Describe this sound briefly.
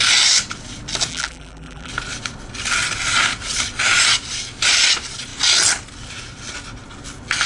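Knife blade slicing through sheets of paper: a series of short slicing strokes in quick runs with brief pauses between them. This is a paper-cutting test of the edge's sharpness.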